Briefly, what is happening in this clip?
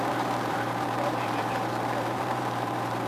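Piper Malibu Mirage's turbocharged six-cylinder piston engine and propeller droning steadily in flight, a constant low hum with a higher steady tone over it, heard from inside the cockpit.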